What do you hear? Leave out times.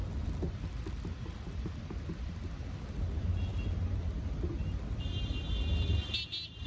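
City road traffic heard from a moving scooter: a steady low rumble of engines and road noise.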